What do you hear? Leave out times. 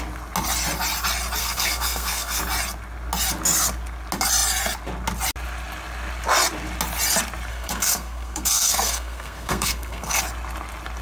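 Metal ladle stirring a thick tomato-and-pineapple sauce in a pot, scraping the pot in many short, irregular strokes.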